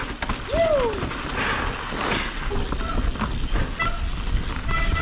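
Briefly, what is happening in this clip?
Mountain bike descending rocky singletrack: wind buffeting the camera mic and the tyres and bike rattling over rock.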